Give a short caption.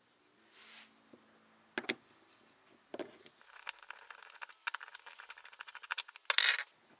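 Vintage Craftsman 1/4-inch ratchet and steel tools knocking and clinking on a wooden workbench as the ratchet is taken apart, with about a dozen sharp knocks.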